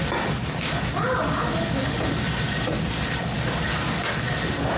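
Steady hiss of steam from a pressure canner running on the stove, with a few faint clicks of tongs against a plate.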